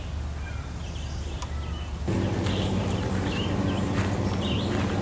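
Small songbirds chirping in short repeated phrases. About two seconds in, a steady low hum and more background noise come in.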